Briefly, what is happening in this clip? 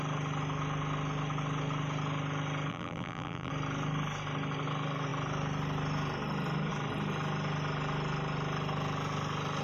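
Vibrating flour sifter (round stainless-steel vibratory sieve) running: a steady, loud mechanical hum with a rattling shake.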